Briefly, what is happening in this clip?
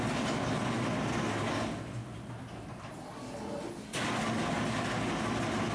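Pomegranate aril-separating machine working through its cycle.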